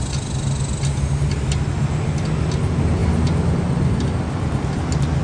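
Steady low rumble of nearby road traffic and vehicle engines, with a few faint clicks from hands and a tire lever working a motorcycle inner tube's valve stem into the rim.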